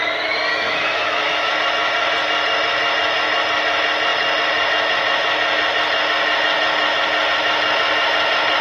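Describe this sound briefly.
Model BNSF diesel locomotives running: a steady mechanical whine of several tones with a hiss.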